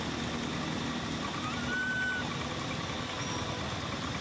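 Steady low hum of an idling engine, with one brief high chirp about one and a half seconds in.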